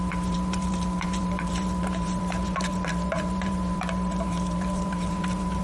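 Light, irregular clicks and taps of a kitchen utensil against a dish as canned tuna is handled, over a steady electrical hum.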